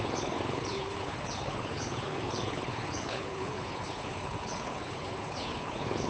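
Distant Alsthom diesel-electric locomotive approaching, a low steady rumble that grows louder near the end. Short high chirps repeat about twice a second over it.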